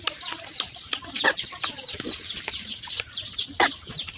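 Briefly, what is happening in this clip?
Crisp crunches of small Indian jujube (ber) fruits being bitten and chewed.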